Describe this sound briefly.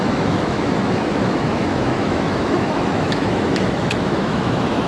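Fast-flowing creek water rushing steadily.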